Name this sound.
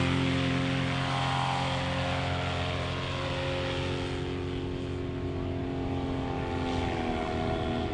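paramotor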